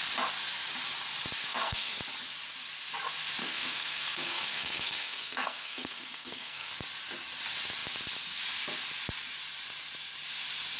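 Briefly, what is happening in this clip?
Sliced pork frying with onions and garlic in a pan, sizzling steadily.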